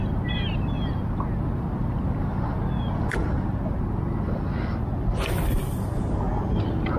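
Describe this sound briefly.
Steady low rumble of wind on the microphone over light chop.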